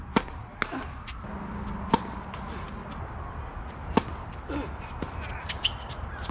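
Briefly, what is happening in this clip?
Tennis ball hit by rackets and bouncing on a hard court: a few separate sharp pops early on.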